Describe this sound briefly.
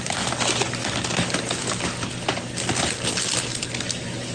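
Plastic bags and wrappers crinkling and rustling in irregular bursts as items are rummaged through by hand, with small knocks from things being handled.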